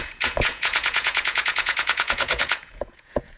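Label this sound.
paintball marker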